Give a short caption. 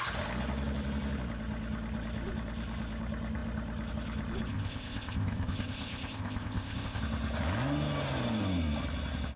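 2006 Honda Pilot's 3.5-litre V6 running loud and rough with a bad misfire, blowing through a very bad exhaust leak at the downpipe.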